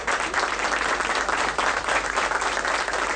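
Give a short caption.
A crowd clapping steadily: many hands applauding at once without a break.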